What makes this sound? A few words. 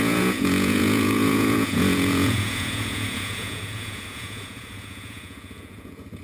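quad engine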